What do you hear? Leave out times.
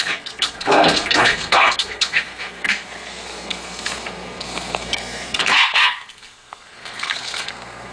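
A dog barking in bouts at a teasing squirrel.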